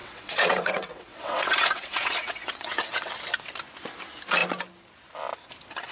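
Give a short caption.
Split kindling sticks set down one at a time on a steel tent stove's top and its folding wire side rack: wood knocking and clattering on metal in about a dozen irregular knocks.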